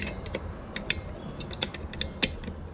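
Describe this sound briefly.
Steel mower blade and its fixing parts being refitted by hand to the mower's spindle: a string of sharp metal clicks and knocks as the parts meet.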